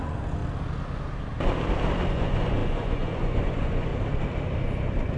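Motorcycle engine running on the move, with a rush of wind noise over the helmet camera that gets louder about one and a half seconds in.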